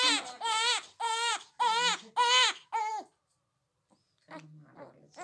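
Newborn baby crying in a run of short, loud wails, about two a second, that stop abruptly about three seconds in; a hungry cry for the nipple. A fainter voice follows near the end.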